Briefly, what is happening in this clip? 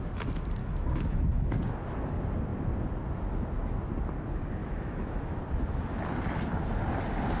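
Steady low rumbling outdoor noise.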